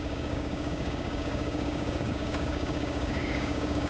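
A sailing yacht's inboard engine running steadily under way: a low drone with one held hum. It cuts off abruptly about three and a half seconds in.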